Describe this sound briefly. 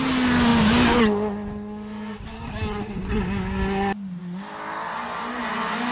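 Renault Clio R3 rally car's engine revving hard and climbing through a series of upshifts, the pitch rising and dropping back with each gear change, over several separate passes.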